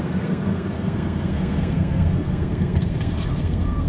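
Steady low rumble of a vehicle driving, with a faint voice underneath in the first second.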